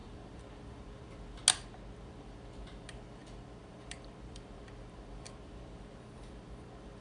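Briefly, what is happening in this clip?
Small, irregular metal clicks from a lock pick working the levers of a vintage four-lever US Mail padlock under tension from an Allen wrench.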